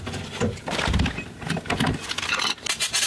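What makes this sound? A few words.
aerosol spray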